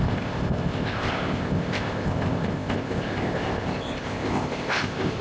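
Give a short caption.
A ТЭМ18ДМ diesel shunting locomotive runs past hauling a passenger train.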